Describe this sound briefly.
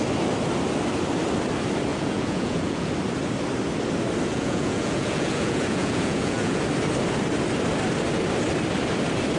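Ocean surf washing steadily onto a sandy beach, a continuous low rushing that swells and eases slowly.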